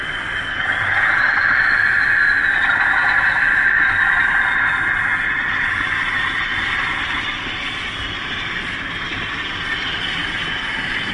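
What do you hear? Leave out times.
A 4mm-scale model train running past: model Cemflo cement wagons clatter along the track, with the recorded Class 40 diesel engine sound from the locomotive's Howes sound unit.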